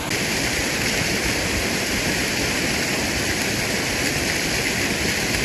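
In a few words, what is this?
waterfall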